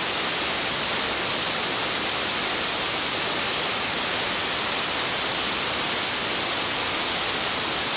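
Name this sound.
waterfall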